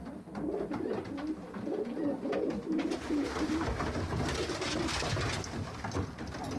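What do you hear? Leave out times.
Racing pigeon cocks cooing, one call after another in a low repeated coo.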